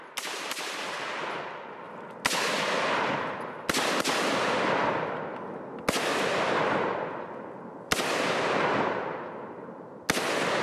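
An AR-style pistol firing six shots, spaced about two seconds apart, each sharp crack trailing off into a long echo.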